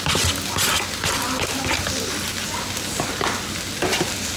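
Chicken fried rice sizzling in a hot wok, with a series of sharp knocks and scrapes, most of them in the first two seconds, as eggs go in and a wooden spoon stirs them through.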